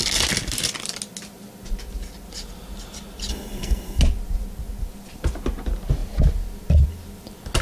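Foil wrapper of a trading-card pack torn open and crinkled, loudest in the first half second. Then quieter rustling with a few sharp taps as the cards and the box are handled.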